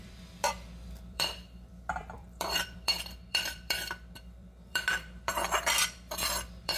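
A frying pan being scraped out with a spoon over a stainless steel mixing bowl, with the pan rim knocking against the bowl: a quick string of scrapes and clinks, several ringing briefly like metal on metal.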